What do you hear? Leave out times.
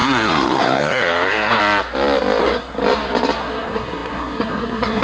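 A dirt bike's engine revving hard as it climbs a steep sandy hill, its pitch rising and falling.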